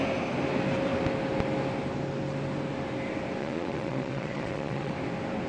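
Standing WAP7 electric locomotive, energised, its machinery humming steadily with one constant tone, while a lower hum comes and goes in stretches of about a second.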